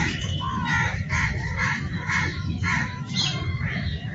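Crows cawing repeatedly, about two short caws a second.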